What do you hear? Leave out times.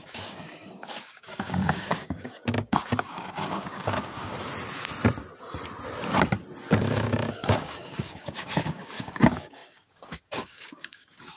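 Cardboard boxes being handled and rummaged through: irregular rustling and scraping of cardboard and paper packing.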